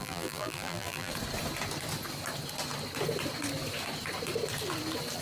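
A dove cooing, a run of low wavering coos starting about two and a half seconds in, with scattered sharp clicks and a faint steady high tone underneath.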